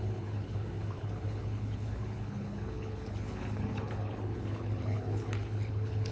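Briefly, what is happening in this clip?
Pool filter pump motor running with a steady low hum, drawing water through the vacuum hose, with a few faint knocks.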